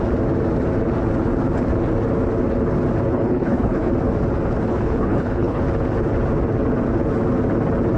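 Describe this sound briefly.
Helicopter hovering close by during an antenna lift: a loud, steady drone of rotor and engine with a layered, unchanging hum.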